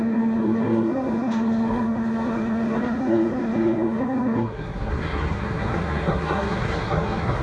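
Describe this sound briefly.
Ship's horn sounding one long unbroken blast, a steady deep tone with several overtones, over a noisy background.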